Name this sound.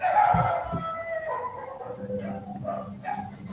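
animal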